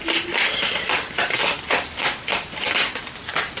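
Tarot cards being shuffled by hand: a quick, irregular run of card clicks and flicks, several a second.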